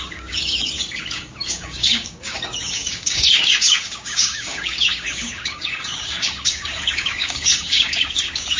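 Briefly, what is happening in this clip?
A small flock of caged budgerigars chattering together.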